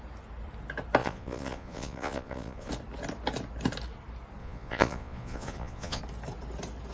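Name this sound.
plastic housing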